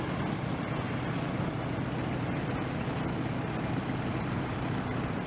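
Diesel engine of a semi truck running at low speed as the rig pulls slowly past. There is a brief high-pitched sound near the end.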